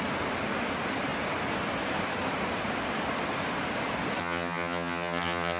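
Mountain stream cascading down a rocky channel: a steady, even rush of falling water.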